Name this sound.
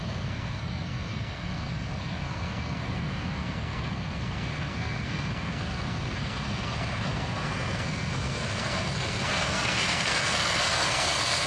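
jet engine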